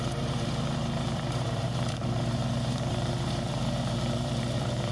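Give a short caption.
Zero-turn riding mower's engine running steadily as the mower drives across the lawn.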